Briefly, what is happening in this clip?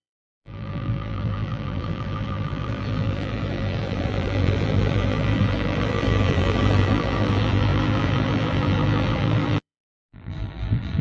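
Engine and machinery noise in several short stretches cut apart by brief silences. In one stretch a reversing alarm beeps at an even pace. In another, a forklift's engine runs with a steady low hum while it lifts a load.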